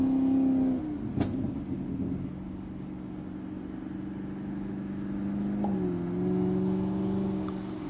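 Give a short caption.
Car engine heard from inside the cabin while driving.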